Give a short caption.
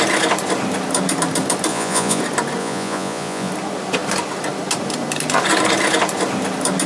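Metal nuts spun by hand along threaded rods, giving a few short runs of quick, light clicking.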